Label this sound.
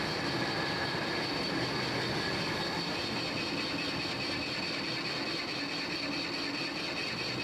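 lathe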